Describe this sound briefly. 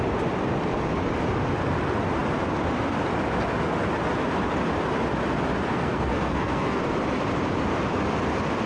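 Stream water rushing over boulders and small rapids: a steady, even rush.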